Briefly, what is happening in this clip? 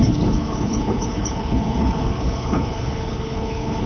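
Hay baler's electric motor and hydraulic pump running with a steady hum.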